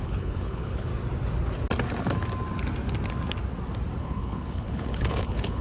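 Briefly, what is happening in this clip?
Warehouse store background noise, a steady low rumble.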